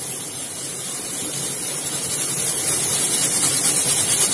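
Stovetop pressure cooker hissing steadily as steam leaks around its weight, the hiss growing gradually louder as pressure builds up before its first whistle.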